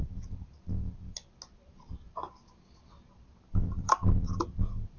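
Black cardstock handle of a small paper treat bag being pinched and pressed onto the bag by hand: scattered light clicks and soft taps of paper handling. The clicks come thicker and louder about four seconds in.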